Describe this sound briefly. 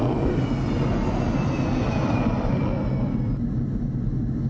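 MiG-29 fighter jet's twin jet engines, loud and steady.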